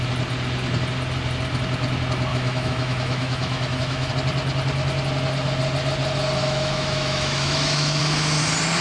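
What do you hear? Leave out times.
An Allis-Chalmers Heavy Super Stock pulling tractor's turbocharged diesel engine holds a steady note at the line.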